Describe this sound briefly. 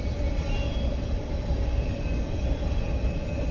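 BNSF freight train of covered hopper cars rolling past, a steady rumble of cars and wheels on the rails, with a steady ringing tone running underneath.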